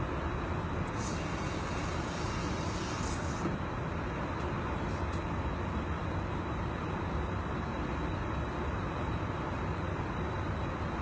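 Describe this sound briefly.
Steady engine and airflow noise of an aircraft in flight, a loud, even rumble.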